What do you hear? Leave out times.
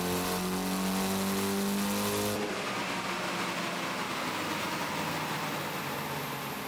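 Mitsubishi Lancer Evolution VI's turbocharged four-cylinder engine making a full-throttle dyno pull.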